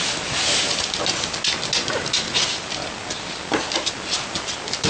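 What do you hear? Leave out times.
Border Collie puppies playing with a plush toy on a wooden floor: irregular clicks and knocks of paws and claws on the floor, with rustling of the toy's fabric.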